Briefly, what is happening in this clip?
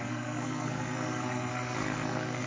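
Engine and propeller of a hang-glider-winged ultralight flying boat running steadily.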